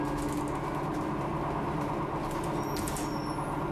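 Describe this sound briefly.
Inside a moving city transit bus: the steady drone of the engine and drivetrain with road noise, and light rattles now and then.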